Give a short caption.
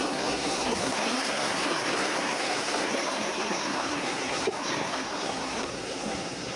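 Mountain stream rushing over rocks in small cascades, a steady loud rush of water.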